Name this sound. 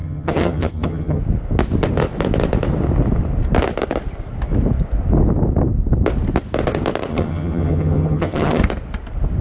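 fireworks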